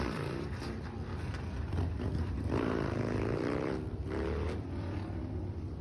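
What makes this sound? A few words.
motorcycle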